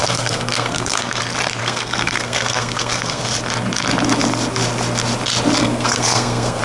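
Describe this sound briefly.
Irregular crinkling and crackling as fly-tying materials (dubbing and its packet) are handled close to the microphone at the vise, in clusters of small quick crackles. A low steady hum runs underneath.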